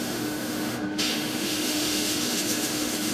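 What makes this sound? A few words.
airbrush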